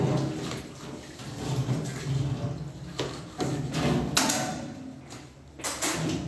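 Kitchen knife slicing a green bell pepper on a wooden cutting board, with two sharp knocks of the blade on the board in the second half.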